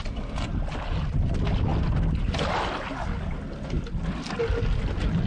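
Wind buffeting the microphone over water lapping against a wooden outrigger boat, with scattered small knocks as a fishing longline is hauled over the side by hand. A brief rushing noise comes about two and a half seconds in.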